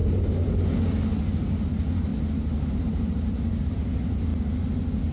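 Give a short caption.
Passenger ferry's engines running steadily under way, a loud low rumble, heard on deck with water and wind noise.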